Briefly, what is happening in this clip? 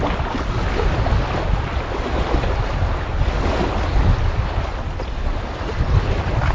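Wind buffeting the microphone in a steady low rumble, with small lake waves washing onto a sandy beach.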